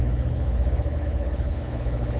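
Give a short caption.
Diesel-electric locomotive running steadily: an EMD GP38-2's 16-cylinder two-stroke engine gives a constant low drone with a pulsing rumble beneath it.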